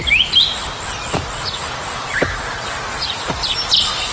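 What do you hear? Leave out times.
Outdoor nature ambience: a steady insect drone with short bird chirps scattered through it.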